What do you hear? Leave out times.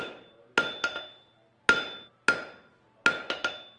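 Hand-hammer blows on a chisel held against glowing steel on an anvil.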